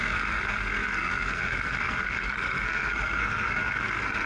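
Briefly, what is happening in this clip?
Snowmobile running along at a steady speed. Its engine note slides down and back up a few times as the throttle eases and opens.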